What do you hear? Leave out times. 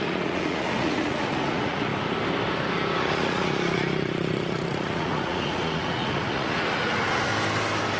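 Road traffic: container lorries and motorbikes driving past, with a steady engine drone that swells several times as vehicles go by.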